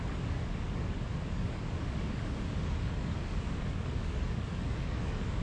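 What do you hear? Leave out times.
Whitewater river and waterfall rushing: a steady, even noise of fast-flowing water, deepest at the low end, with no change.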